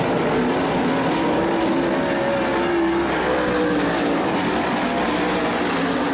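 Several dirt late model race cars' V8 engines running hard at racing speed, their pitch rising and falling as they go around the track.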